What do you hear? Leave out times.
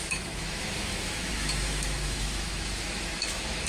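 Chopsticks stirring marinated meat in a ceramic bowl, with frequent light clicks and clinks of the chopsticks against the bowl over a steady background hiss.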